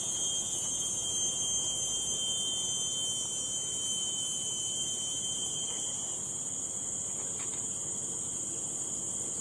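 Chorus of forest insects singing in steady, high-pitched tones at several pitches at once; the highest tone stops about six and a half seconds in.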